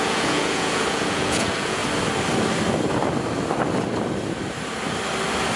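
Site machinery running steadily during a concrete pour: the diesel engines of a truck-mounted concrete pump and truck mixers, with a faint sharp knock about one and a half seconds in.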